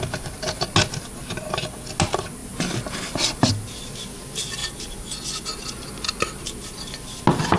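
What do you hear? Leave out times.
Handling noises from the parts of an old Edison mimeograph being moved: scattered clicks and light knocks of wood and metal.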